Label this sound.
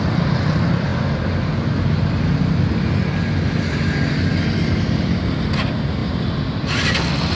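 road traffic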